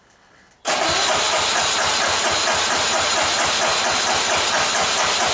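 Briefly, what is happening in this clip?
The snow cart's small DOV petrol engine starting after a long lay-up.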